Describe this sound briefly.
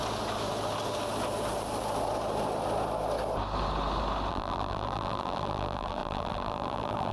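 Tractor engine and tractor-driven wheat thresher running steadily under load, with a steady low engine hum under the rushing noise of the machine.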